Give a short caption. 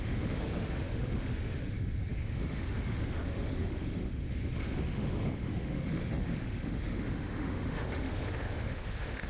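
A mountain bike descending a rocky dirt trail at speed: wind rushing on the microphone, mixed with tyre roll and the bike's rattle, loud and steady throughout, with a few sharper clatters.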